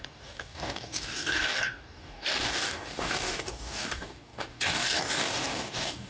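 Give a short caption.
Clattering and scraping of hard objects being handled.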